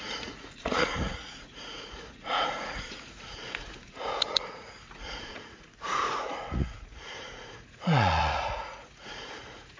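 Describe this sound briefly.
A mountain biker breathing hard while pedalling.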